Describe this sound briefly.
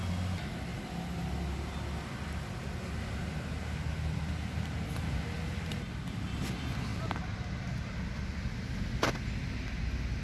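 Steady low outdoor rumble that rises and falls slightly, of the kind left by road traffic or wind on the microphone.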